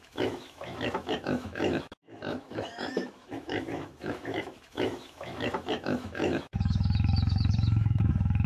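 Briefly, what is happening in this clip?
A run of different animal calls cut one after another. It opens with a wild pig's calls, goes through several other calls (a loud low call, short mid-pitched calls, high-pitched calls, a rhythmic series) and ends with a few short, rising tree-frog croaks.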